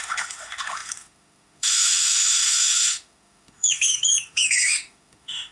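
A series of short sound clips played through a laptop's small speakers, thin with no bass. A second of noisy, watery-sounding burble is followed by a steady noise of about a second and a half, then a quick run of high chirps that dip and rise in pitch, with short sharp bursts near the end.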